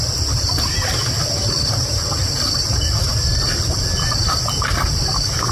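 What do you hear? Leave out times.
Steady insect chorus.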